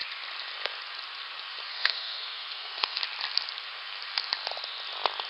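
VLF natural radio: a faint steady hiss crackling with sharp sferic clicks from distant lightning, with faint whistlers gliding down in pitch, one at the start and another from about two and a half seconds in, part of a whistler echo train.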